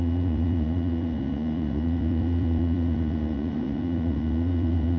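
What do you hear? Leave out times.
Boeing 737-800's CFM56-7B turbofan engines at climb power, heard inside the cabin as a steady drone with constant low tones.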